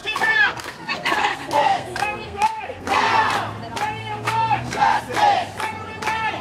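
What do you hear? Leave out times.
Crowd of protesters shouting and chanting in unison at a rally, the massed voices rising and falling in repeated loud pulses.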